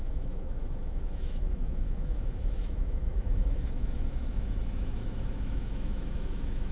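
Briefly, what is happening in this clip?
Car driving through city streets, heard from inside the cabin.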